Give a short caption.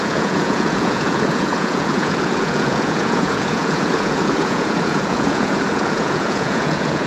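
River water rushing steadily past, a constant even flow with no breaks.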